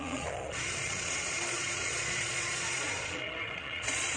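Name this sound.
RC excavator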